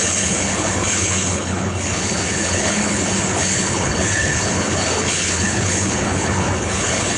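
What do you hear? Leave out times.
Heavy coal train's open-top coal cars rolling past close by: a loud, steady rumble of steel wheels on rail with a high wheel squeal that comes and goes.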